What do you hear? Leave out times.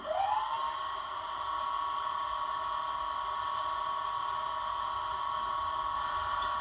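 Class 24 diesel sound project by Jamie Goodman, played by a LokSound 5 decoder through a pair of 18x13 speakers in a model locomotive.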